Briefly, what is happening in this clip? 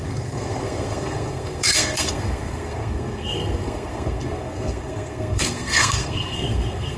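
Flat metal spatula stirring chicken and fenugreek leaves in a metal kadai, scraping and clinking against the pan in a handful of sharp knocks spread through, over a low steady rumble.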